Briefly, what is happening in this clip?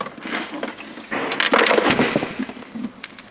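Plastic clicks and knocks from a removed Audi A3 glove box assembly being handled.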